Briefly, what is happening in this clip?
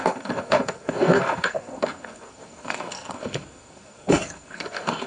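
Metal hand tools clinking and knocking as they are handled, in irregular clicks.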